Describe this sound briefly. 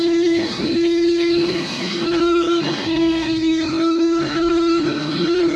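Commercial tank-type wet-dry vacuum running steadily, its motor giving a constant tone with a higher whine above it, as the hose wand extracts water from office carpet during wet carpet cleaning.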